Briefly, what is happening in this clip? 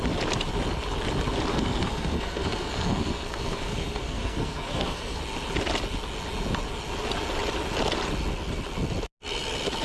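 Wind buffeting the microphone and tyre noise from a gravel bike rolling along a gravel track.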